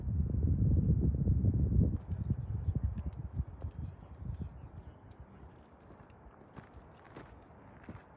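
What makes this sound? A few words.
wind, footsteps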